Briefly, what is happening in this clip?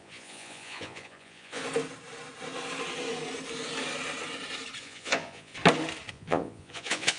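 Hand-tool work on a bench: a tape measure, and a utility knife scoring rigid foam board along a metal straightedge. Scattered clicks and knocks.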